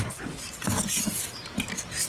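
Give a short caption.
Plastic pull-handle cover on a Toyota Highlander rear door trim panel being handled and snapped into place by hand: several sharp plastic clicks with some scraping and rubbing in between.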